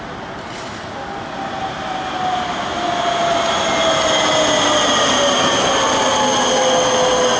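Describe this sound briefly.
Low-floor electric tram approaching and passing close on street track, wheels rumbling on the rails.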